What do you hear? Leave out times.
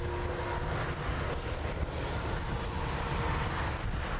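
Traffic passing on the interstate: a steady roar of tyres and engines.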